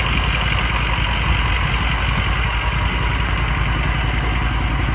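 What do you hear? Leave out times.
Argo Conquest XTi 8x8 amphibious vehicle's engine running as the machine is driven.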